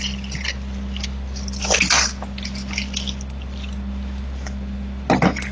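Rustling and scraping of clothing against a body-worn camera's microphone, with two louder scrapes about two seconds in and again past five seconds, over a steady low hum.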